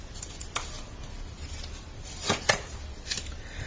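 Tarot cards being shuffled by hand: a faint rustle of cards with scattered soft clicks and a short run of louder snaps about two and a half seconds in. A card is then drawn and laid face up on the cloth.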